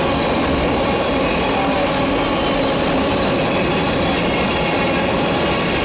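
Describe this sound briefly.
Freight train of covered hopper cars rolling past close by: a steady, continuous noise of steel wheels on the rails, with several high ringing tones held over it.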